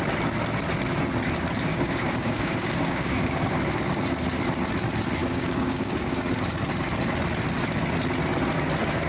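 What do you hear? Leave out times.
Engines of several historic racing saloon cars running together, a dense steady rumble.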